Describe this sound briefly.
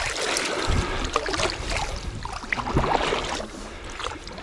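Kayak paddle strokes.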